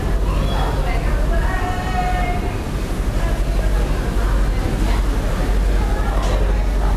Upper Bay - Safety Announcement, Staten Island Ferry
Staten Island Ferry safety announcement.